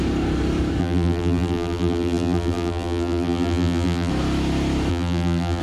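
Motorcycle engine running steadily at an even cruising speed, heard from the bike itself with road noise.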